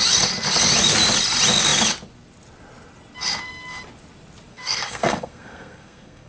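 Axial SCX24 micro crawler's tiny electric motor and gear drive whirring as its tyres spin and scrabble for grip on the rock course, sliding rather than climbing, for about two and a half seconds. Then come two short bursts of throttle, about three and a half and five seconds in.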